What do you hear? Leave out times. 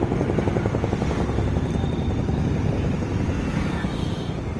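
Road traffic heard while riding along a street: a steady engine and road rumble.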